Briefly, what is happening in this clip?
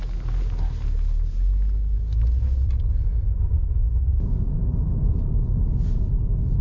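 Low, steady road and engine rumble inside a moving Acura sedan's cabin.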